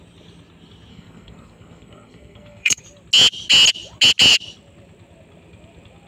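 Black francolin calling once, about two and a half seconds in: a short sharp note, then four loud, harsh notes in quick succession.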